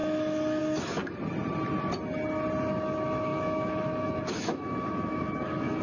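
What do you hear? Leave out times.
Putzmeister concrete pump's hydraulic system running under pressure.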